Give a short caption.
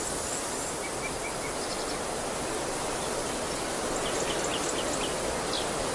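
Wind blowing steadily over an open field of green barley, gusting against the microphone. Small birds give short high chirps and quick trills of a few notes now and then.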